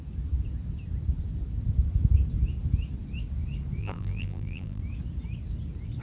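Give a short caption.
Wind rumbling on the microphone.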